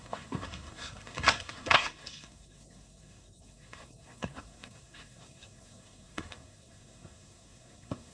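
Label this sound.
thumps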